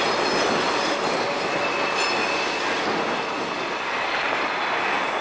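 CN Geep diesel locomotives rolling slowly past on a switching move, wheel flanges squealing in thin, steady high tones over a steady rolling noise.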